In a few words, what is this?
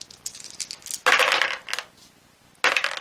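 dice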